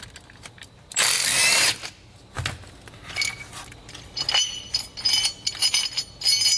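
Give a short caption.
Compact cordless impact wrench spinning out the 13 mm pulley bolts on a power steering pump, in about six short bursts, with small metal clinks of bolts and parts between them.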